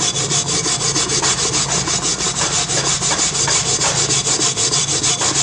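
Hand scrubbing the patterned metal base of a frying pan with quick back-and-forth strokes, several a second, giving a steady rasping rub as leftover grime loosened by foaming cleaner spray is worked off.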